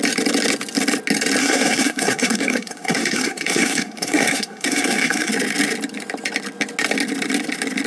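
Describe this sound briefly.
Cabbage being sliced on a plastic V-blade mandoline: a quick, irregular run of scraping strokes as the cabbage is pushed back and forth across the blade, with a couple of short pauses.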